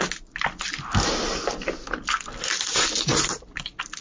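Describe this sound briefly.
Close-miked eating sounds: wet biting and crunching into spicy marinated raw crab (yangnyeom-gejang), coming in irregular bursts.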